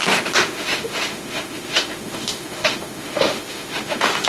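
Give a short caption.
A large plastic dry cat food bag crinkling in irregular bursts as a cat paws, clutches and rolls on it, with short quiet gaps between the bouts.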